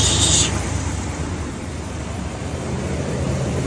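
A steady low mechanical hum, with a brief scraping rustle in the first second or so.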